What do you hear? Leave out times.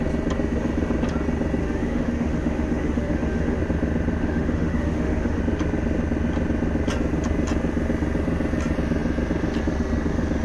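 Komatsu PC55MR-3 mini excavator's four-cylinder diesel engine running steadily while the hydraulics swing the upper structure round, with a few light clanks.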